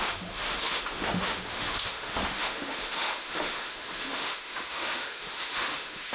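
Footsteps walking at a steady pace, about two steps a second.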